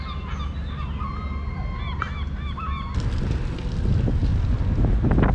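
A flock of waterfowl calling, many short overlapping calls. About halfway through they cut off abruptly and give way to a louder, steady rumble of wind on the microphone.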